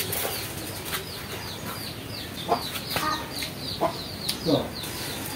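Near-quiet yard ambience: a few soft, scattered clucks from chickens, over a faint high chirp that repeats about three times a second.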